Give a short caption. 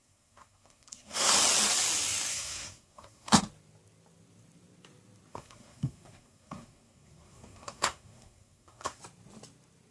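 Metal case of a satellite dish receiver being handled and opened by hand: scattered clicks and knocks of the sheet-metal lid and its screws.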